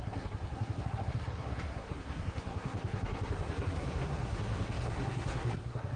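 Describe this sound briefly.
Motorcycle engine running close by, a steady rapid low putter of firing pulses.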